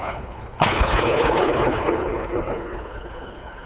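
A single shot from a 105 mm L118 light gun firing a blank salute round, about a second in: a sharp crack followed by a long echoing tail that fades over about two seconds.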